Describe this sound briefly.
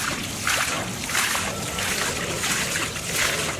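Bare feet wading through shallow muddy water, splashing and sloshing with each step.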